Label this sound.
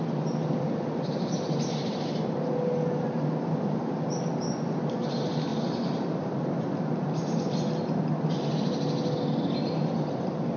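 traffic and birds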